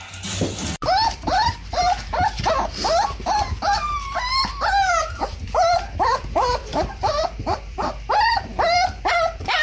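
Husky-mix puppies whining and yipping in a rapid string of short, high calls, starting about a second in and stopping shortly before the end.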